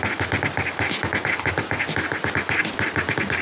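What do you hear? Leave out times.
Apple Pencil tip tapping and scratching across an iPad screen fitted with a matte paper-like screen protector while writing by hand.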